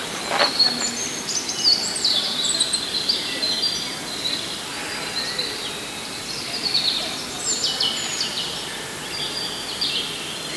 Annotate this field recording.
Recorded before the C19 Lockdown, in B-Format ambisonic on a Twirling720 mic with Android phone, interior of Rochester Cathedral during the exhibition Museum of the Moon